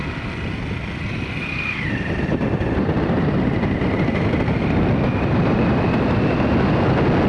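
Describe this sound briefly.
Steady rumble and wind rush of a moving road vehicle heard from on board.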